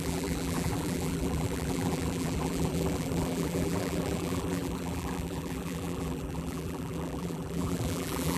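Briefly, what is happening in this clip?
Sea surf breaking and washing around boulders at the water's edge, a continuous rushing of foaming water that swells and ebbs.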